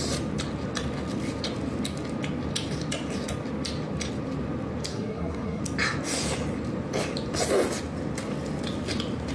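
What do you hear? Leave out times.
Close-miked eating of braised chicken: chewing and wet mouth clicks, with plastic-gloved hands pulling the meat apart over a plate. A faint steady hum runs underneath.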